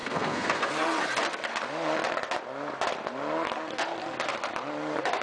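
Mitsubishi Lancer Evolution's turbocharged four-cylinder engine revving up and falling back over and over, about once a second, as it is driven hard through tight corners. Many sharp cracks and pops come from the exhaust, the sound of its anti-lag system.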